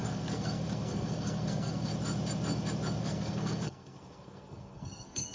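Heavy truck's diesel engine running close by, a steady low drone with metallic rattling and clicking over it, cutting off abruptly about four seconds in to a much quieter background. A brief high squeak follows about a second later.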